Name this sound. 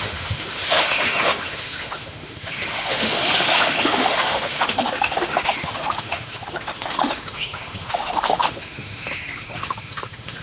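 water splashing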